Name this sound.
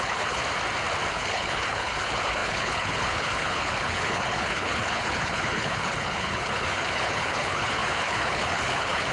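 stream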